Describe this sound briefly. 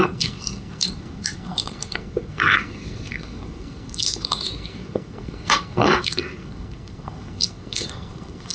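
A person eating strawberry fresh-cream cake: close chewing and biting, with an irregular run of short mouth clicks and smacks.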